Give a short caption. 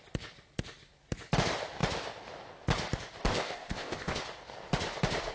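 Lesli Dezemberfest 512-shot, 20 mm firework compound firing in quick succession.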